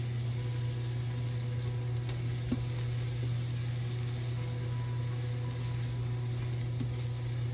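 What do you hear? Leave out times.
Diced onions sizzling in oil in an Instant Pot's stainless steel inner pot on the sauté setting, stirred with a silicone spatula, with a few light knocks of the spatula against the pot.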